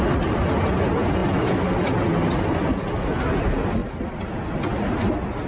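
Steady low rumble of busy city traffic, with a few short knocks; it eases slightly about three and a half seconds in.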